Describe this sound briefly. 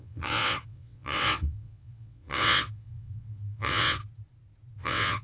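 Barn owl giving gentle courting calls.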